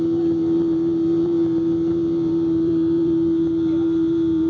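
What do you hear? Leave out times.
Cabin sound of a Boeing 737-700 in its climb after takeoff: its CFM56 turbofan engines at climb power giving a steady drone with a strong, even hum running through it.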